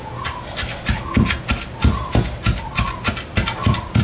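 A wooden pestle pounding a grated coconut, garlic and green chilli paste in a small wooden mortar. It sets up a steady rhythm of dull thuds, about three a second, starting about a second in.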